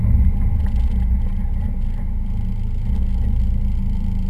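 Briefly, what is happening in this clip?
Car engine on a track run, heard from outside the driver's window.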